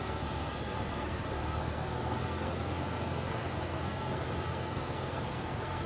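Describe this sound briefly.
Cessna's piston engine and propeller droning steadily inside the cockpit, with air rushing over the cabin, while the plane flies the final approach to a runway.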